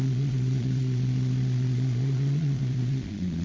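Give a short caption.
A vehicle engine running steadily.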